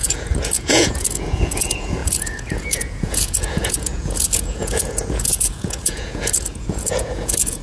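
Walking footsteps crunching on a dry, hard-packed dirt path, about two steps a second.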